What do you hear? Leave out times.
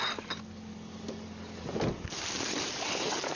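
Cardboard box and plastic-bagged scrap wire rustling and knocking as they are loaded into a car.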